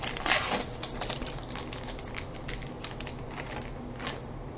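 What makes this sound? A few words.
card pack wrapper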